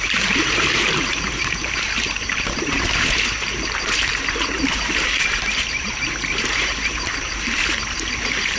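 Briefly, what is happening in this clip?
Kayak paddles dipping and splashing softly in calm water as an inflatable tandem kayak is paddled along, with water trickling off the blades.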